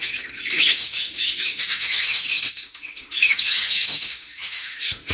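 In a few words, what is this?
budgerigar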